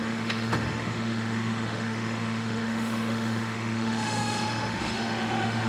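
R160A subway train standing at the platform, humming steadily with its doors open. About four seconds in a short chime sounds as the doors close, and near the end the train's motors begin to whine and the sound grows louder as it starts to pull out.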